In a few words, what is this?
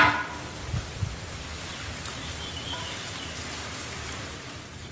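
wood rubbing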